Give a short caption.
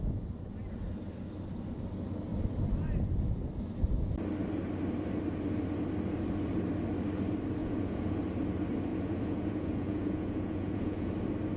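Steady mechanical drone of machinery running on an airfield flight line, with one constant low tone, plus wind on the microphone.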